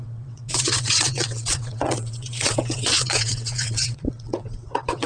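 Plastic shrink wrap crinkling and tearing as it is pulled off a cardboard keyboard box, in a run of rustling crackles with a short lull about four seconds in.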